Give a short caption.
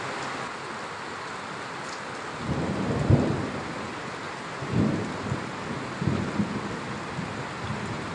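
Heavy rain pouring steadily onto leaves and ground.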